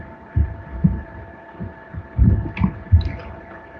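Stylus strokes and taps on a pen tablet while handwriting digits: several soft, irregular low thumps over a faint steady electrical hum.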